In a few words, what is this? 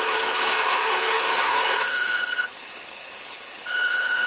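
electric motor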